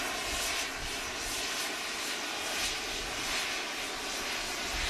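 Steam locomotive safety valve blowing off: a steady hiss of escaping steam from Virginia & Truckee No. 22 Inyo, a Baldwin 4-4-0, its boiler at full pressure.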